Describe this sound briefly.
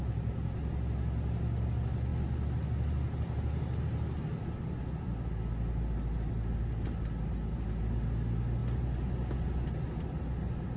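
Car driving along a narrow wet road: a steady low engine and road hum with tyre noise, its low note changing pitch a few times.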